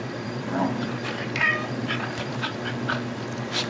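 Cat giving a short meow of protest about one and a half seconds in, while a Scottish terrier paws at it in rough play. There are soft scuffling clicks around it and a sharp tap near the end.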